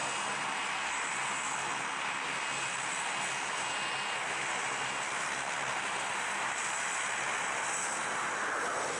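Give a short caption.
Saab 340A's twin turboprop engines running at taxi power: a steady propeller drone under a high turbine whine.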